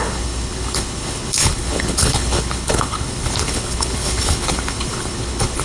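Thin laser-cut plywood model parts being handled and pressed together: faint, scattered clicks and taps of wood on wood, the sharpest a little over a second in.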